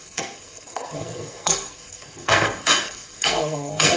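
A spoon stirring gnocchi and sauce in a frying pan, scraping and knocking against the pan about seven times, with a brief ring after the louder strokes. The grated cheese is being stirred in with the heat off.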